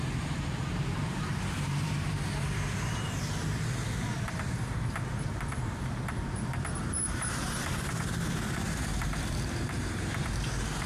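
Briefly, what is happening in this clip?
Busy road traffic: cars and motorbikes driving past close by, engines running steadily, with a crowd's chatter in the background.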